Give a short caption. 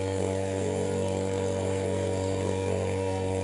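Small engine driving a suction pump, running steadily at one constant pitch while it pumps slurry from a gobar gas (biogas) plant outlet through a hose.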